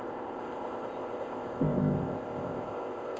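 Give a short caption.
Scattered metal clinks and scrapes of a stainless steel lockout plate being fitted into a water valve box, over a steady mechanical hum.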